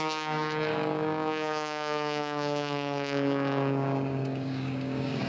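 Extra 300S aerobatic monoplane's propeller and six-cylinder Lycoming engine droning in flight, a steady loud drone that slowly falls in pitch.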